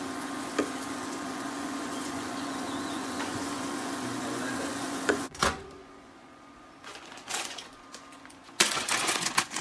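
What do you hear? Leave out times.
Steady hum and hiss from a portable induction hot plate with a pan of hot dogs simmering on it. After a cut comes clatter at an open over-the-range microwave, several short bursts, ending in one loud bang as the microwave door is shut.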